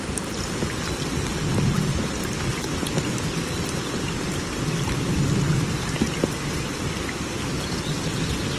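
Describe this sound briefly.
Steady rain falling on a lake's surface, an even patter with scattered sharper drop ticks.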